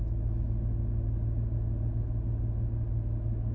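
A car's engine idling steadily with the car held still: an even, unchanging low hum.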